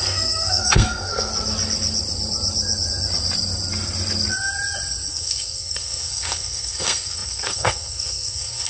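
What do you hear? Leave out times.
A steady, high, pulsing chorus of insects, with a few short animal calls now and then.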